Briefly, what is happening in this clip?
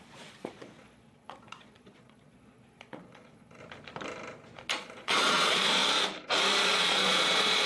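A small cordless drill boring pilot holes through wooden 2x4 blocks. Its motor runs at full speed in long steady runs with short stops between them.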